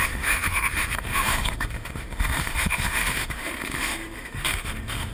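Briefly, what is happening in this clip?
Wind rushing over the microphone and water noise around a small aluminium fishing boat, over a low steady rumble.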